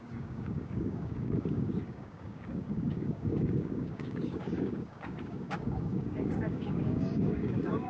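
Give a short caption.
BMW E46 M3's straight-six, through its new Rogue Engineering exhaust, revving up and falling back again and again as the car is driven hard around an autocross course.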